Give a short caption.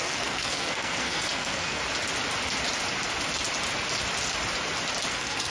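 Steady rain: a constant hiss dotted with many small drop ticks, with a few louder drops standing out.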